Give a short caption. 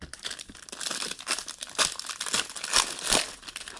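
Plastic wrapping on sealed hockey trading-card packaging being torn open and crinkled.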